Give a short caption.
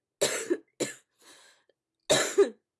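A woman coughing into her hand.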